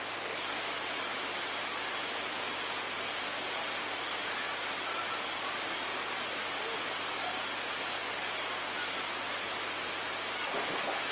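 Steady rush of flowing water, an even hiss without change, with a few short sharp knocks near the end.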